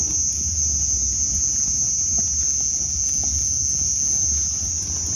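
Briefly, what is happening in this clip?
Steady high chirring of night crickets.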